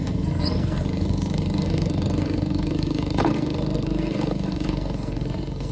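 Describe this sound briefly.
An engine or motor running steadily.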